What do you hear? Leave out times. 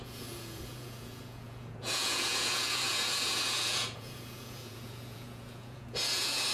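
A man blowing up an inflatable paddling pool by mouth.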